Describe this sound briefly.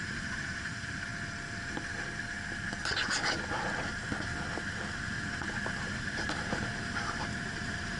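Light aircraft's engine and propeller droning steadily through a glacier landing.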